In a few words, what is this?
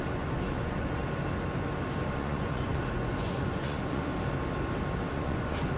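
diesel locomotive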